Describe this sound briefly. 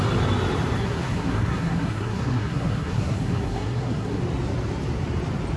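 City street traffic.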